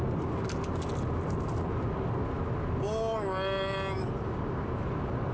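Steady road and engine noise inside a Ford car's cabin at motorway speed. About three seconds in, a man's voice gives one wordless, sliding held note for about a second.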